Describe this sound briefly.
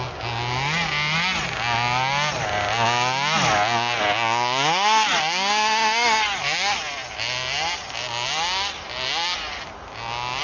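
27cc two-stroke gas engine of an RC truck revving up and down as it drives through deep snow, its pitch rising and falling again and again with the throttle.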